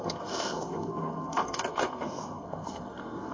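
Car keys clinking as they are set down on a van's hood: a cluster of sharp clicks about halfway through, over a steady hiss.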